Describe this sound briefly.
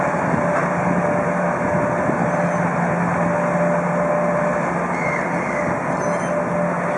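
Gosport passenger ferry's engines running with a steady hum as the ferry pulls away from its pontoon.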